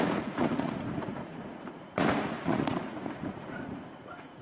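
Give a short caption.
Aerial firework shells bursting.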